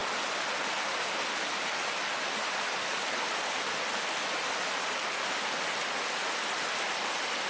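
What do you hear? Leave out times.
Waterfall: falling water rushing in a loud, steady roar of white noise.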